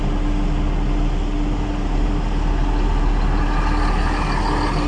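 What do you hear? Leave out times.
Scania 124L 420 truck's 12-litre straight-six diesel engine running steadily at low speed as the truck reverses, a steady low rumble with a constant hum over it.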